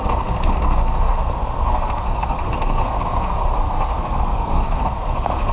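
Cart driving along a packed dirt road: a steady low rumble of the drive and tyres, with wind buffeting the microphone and a few faint ticks and rattles.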